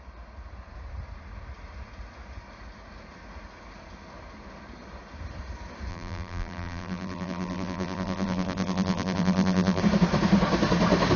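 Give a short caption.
LMS Ivatt 2MT 2-6-0 steam locomotive approaching with a seven-coach train.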